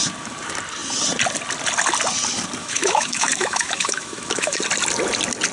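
A fish splashing repeatedly at the water's surface, with drips and small plops of water.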